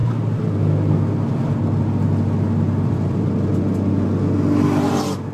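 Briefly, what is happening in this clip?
Car engine heard from inside the cabin while the car is driven hard on a race circuit.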